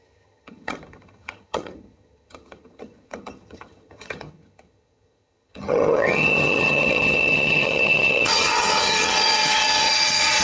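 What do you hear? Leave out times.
A few light knocks of handling.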